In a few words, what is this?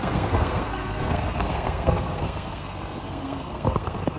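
motorcycle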